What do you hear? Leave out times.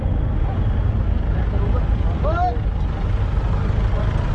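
Busy outdoor fair din: a steady low rumble of vehicle engines under crowd chatter.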